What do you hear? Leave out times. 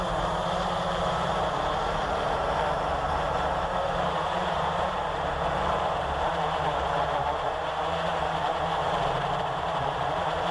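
Blade 350 QX quadcopter's electric motors and propellers whining steadily, heard up close from the aircraft itself.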